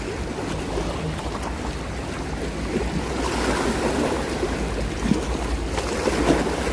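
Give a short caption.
Sea water washing and lapping, with wind buffeting the microphone.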